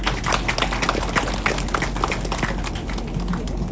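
People applauding, a steady run of many hand claps.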